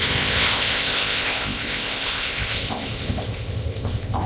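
Dry red chillies and curry leaves frying in hot oil in a kadai with a loud sizzle, stirred with a wooden spatula. The sizzle swells about a quarter second in and dies down over the last second or so.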